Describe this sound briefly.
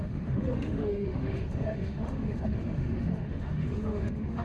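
Restaurant dining-room chatter: several voices talking at once in the background, with a few light clinks of cutlery.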